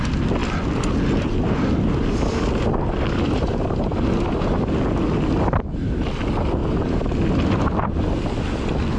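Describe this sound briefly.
Wind rushing over a helmet or chest camera's microphone while a mountain bike rides fast down a dirt trail, with tyre noise underneath.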